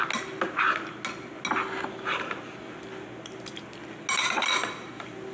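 Metal spoon clinking and scraping against a ceramic bowl while eating rice: a run of light clinks, then a louder clatter of spoon and bowl about four seconds in.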